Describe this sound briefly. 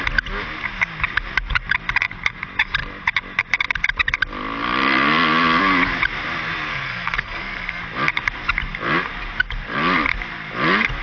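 2013 Honda CRF250R's single-cylinder four-stroke engine revving up and falling back again and again as it is ridden hard around a motocross track, with repeated knocks and buffeting over the bumps.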